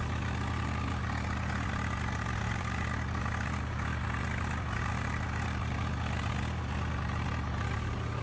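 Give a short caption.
A motor running steadily without change: a low, even hum with a fainter whine above it.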